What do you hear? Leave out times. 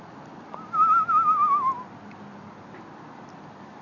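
Screech owl giving two quavering, whinny-like whistled calls that slide down in pitch.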